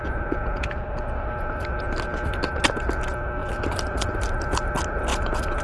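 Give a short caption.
A person chewing raw alugbati (Malabar spinach) leaves and stems close to the microphone: a quick, uneven run of small crisp crunches, over a steady background hum.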